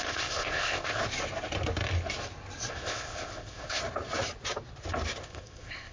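Paper instruction booklet being handled and its pages turned: soft rustling with a few light clicks and taps, dying down near the end.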